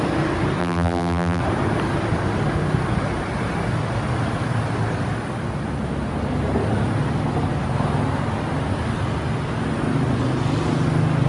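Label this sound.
diesel locomotive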